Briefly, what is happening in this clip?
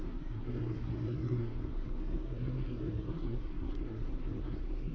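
Tractor engine running steadily under load, heard from inside the cab as the tractor pulls a loaded silage trailer up onto a silage clamp.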